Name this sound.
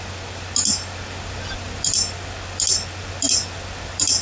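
computer click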